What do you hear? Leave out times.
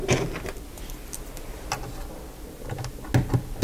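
Small plastic LEGO pieces clicking and tapping as they are handled during a build: scattered light clicks.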